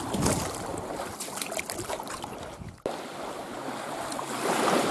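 Small waves lapping at the shore against the bank and driftwood, with wind on the microphone; the sound drops out for a moment about three seconds in.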